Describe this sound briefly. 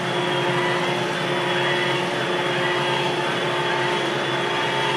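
iRobot Roomba i2 robot vacuum running on carpet: a steady whir from its motors with a few held tones.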